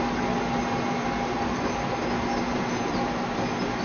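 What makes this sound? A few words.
machine hum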